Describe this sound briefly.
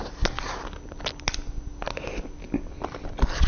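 Close-miked eating sounds: wet mouth clicks, smacks and chewing of soft cream and sponge cake. Irregular clicks and scrapes of a metal spoon against a paper cup run through it.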